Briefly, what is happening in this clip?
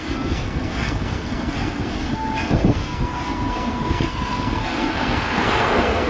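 Wind rumbling over the microphone of a camera on a moving bicycle, mixed with tyre and road noise, with a few sharp knocks from bumps in the road.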